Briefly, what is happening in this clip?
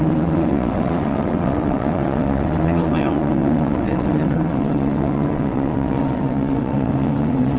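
Porsche 930 Turbo's air-cooled turbocharged flat-six heard from inside the cabin at speed on track, its note repeatedly dropping and climbing again as the driver shifts gears, over steady road and wind noise.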